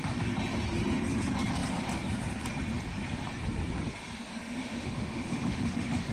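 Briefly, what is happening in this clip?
LHB passenger coaches of an express train rolling past at speed.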